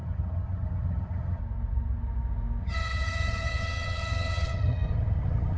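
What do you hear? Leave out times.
M62-series diesel locomotive approaching and passing.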